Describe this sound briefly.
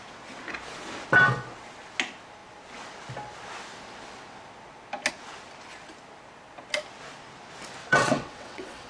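Hand work on a badminton racket stringing machine with fixed clamps.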